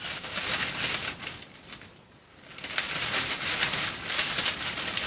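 Honeycomb kraft paper wrapping crackling and rustling as it is pulled apart by hand, with a short lull about two seconds in.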